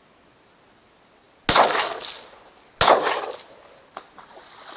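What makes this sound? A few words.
shotgun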